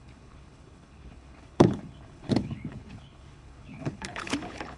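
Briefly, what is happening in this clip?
A hooked fish splashing at the surface as it is fought and landed beside a kayak, with water sloshing and several sharp knocks on the kayak hull.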